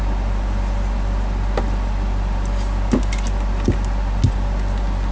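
A steady low hum, with three short knocks in quick succession in the middle as multimeter test leads are picked up and handled on a metal workbench.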